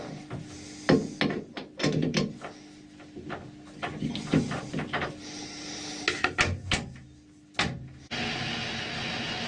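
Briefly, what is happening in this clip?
Metal clinks and knocks as a mandrel holding a copper disc is fitted into a lathe chuck and tightened with the chuck key, over a faint steady hum.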